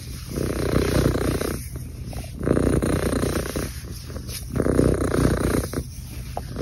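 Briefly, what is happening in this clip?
Domestic cat purring steadily at close range.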